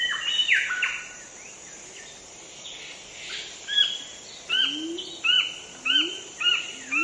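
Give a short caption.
Several birds chirping and calling.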